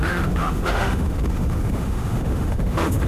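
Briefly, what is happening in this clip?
Loud, steady wind buffeting on the microphone of a 2016 Kawasaki KLR650 ridden at freeway speed, mixed with the motorcycle's running engine.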